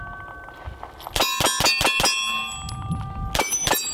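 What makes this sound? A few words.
pistol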